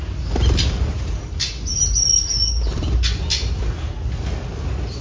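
Small aviary birds chirping, with one clear, high whistled call about two seconds in and a few short chirps near the end, over short rustles of wings as birds fly off the seed tray. A steady low rumble runs underneath.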